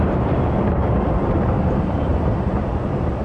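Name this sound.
fireworks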